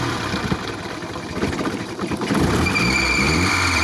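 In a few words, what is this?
car engine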